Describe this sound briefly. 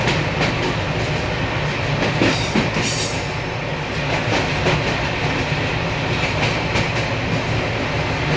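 Bulgarian MDD5 locomotive running along the track, heard from its cab: a steady drone with the wheels clicking over the rails.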